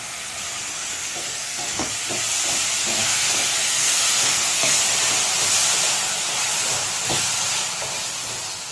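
Chopped tomatoes and onions sizzling in hot oil in a metal kadai, stirred with a wooden spatula that knocks and scrapes against the pan a few times. The sizzle grows louder about two seconds in and eases off near the end.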